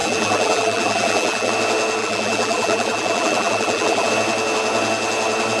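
Homemade tool post grinder and mini lathe running together, with a steady high whine, as the grinding wheel is fed in light passes across a dead center to regrind its 60-degree point.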